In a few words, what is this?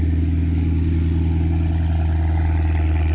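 car engine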